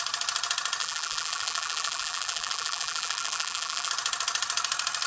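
Film projector running, a rapid, even mechanical clatter of the film advancing through the gate.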